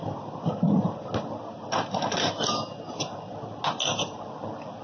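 Scattered light taps and clinks of a stainless steel plate being handled, in small clusters, with a brief low sound about a second in.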